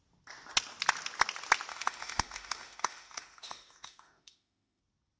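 Audience applause: a spread of clapping with several loud, sharp claps close by, thinning out and stopping abruptly about four seconds in.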